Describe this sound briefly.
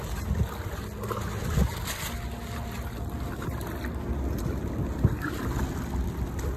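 Wind buffeting the microphone aboard a small sailing kayak, a steady rumbling rush.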